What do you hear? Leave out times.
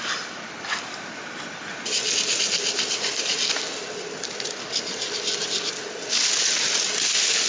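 A few light knife-on-wood clicks and scrapes from whittling.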